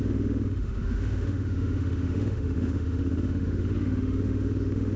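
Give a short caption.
Honda CRF1000L Africa Twin's parallel-twin engine running under way, held at fairly high revs in Sport 3 mode.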